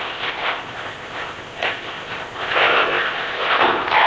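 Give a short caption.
Latex 160 modelling balloons being twisted and pressed together by hand.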